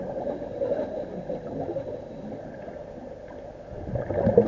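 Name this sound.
diver breathing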